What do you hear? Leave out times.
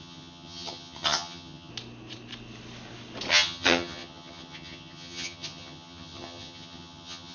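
Handling noise as a half-mask respirator is strapped on and a plastic welding helmet is picked up, adjusted and pulled down over the head.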